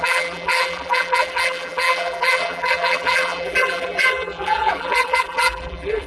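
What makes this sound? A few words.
horn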